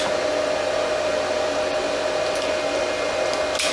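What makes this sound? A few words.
relay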